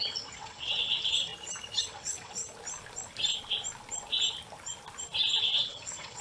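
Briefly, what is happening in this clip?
Songbirds singing and calling over the steady rush of a creek. There are quick trills and runs of rapid high repeated notes, with the bird calls the loudest sounds.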